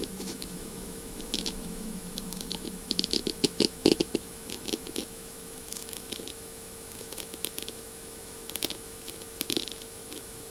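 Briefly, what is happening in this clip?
Long fingernails tapping and scratching on the beaded, jewel-studded barrel of a feather pen: quick clusters of sharp little clicks with short pauses between.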